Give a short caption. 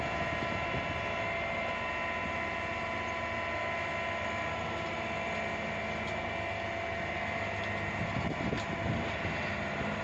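Pezzolato S9000 hammer mill shredder running with the tractor and wheel loader engines: a steady machine drone with several steady whining tones.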